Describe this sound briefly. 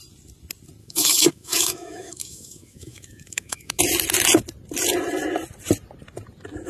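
Cleaver cutting tomatoes and a red bell pepper on a wooden cutting board.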